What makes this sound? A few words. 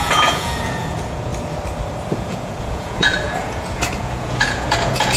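clinking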